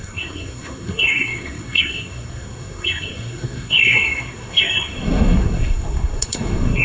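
A bird calling over and over outdoors: short whistled notes repeated about once a second, with a low rumble in the background during the second half.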